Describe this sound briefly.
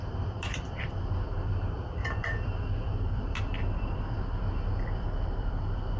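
A spoon clicking lightly against scallop shells and a garlic jar as minced garlic is spooned onto the scallops, about seven small clicks spread out over a low steady hum.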